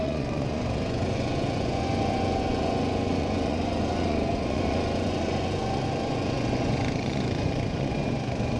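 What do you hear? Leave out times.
Yamaha Kodiak 700 ATV's single-cylinder engine running under way on a dirt trail: a steady drone whose pitch rises and falls a few times with the throttle.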